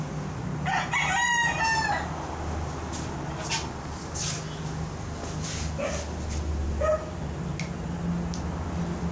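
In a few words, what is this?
rooster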